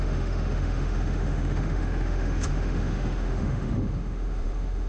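Tractor engine idling steadily, with a single short click about two seconds in.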